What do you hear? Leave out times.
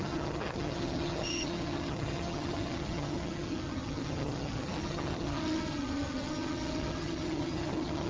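FPV quadcopter's brushless motors and propellers whining loudly, as picked up by the onboard action camera, the pitch dipping and rising as the throttle changes.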